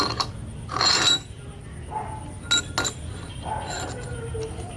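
Steel parts of a lathe spindle clinking and scraping as a tapered roller bearing is slid along the shaft by hand. There is a knock at the start, a longer scrape about a second in, and two sharp clinks a little under three seconds in.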